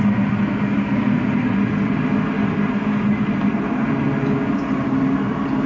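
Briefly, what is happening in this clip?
A steady low rumble with a constant hum and a hiss above it, holding level throughout.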